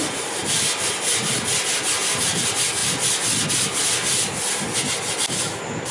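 Abrasive pad scrubbing the rusty steel deck of a vintage Rugg mower in quick back-and-forth strokes, cleaning it up ahead of clear coat. Near the end, broom bristles sweep over the deck in separate strokes.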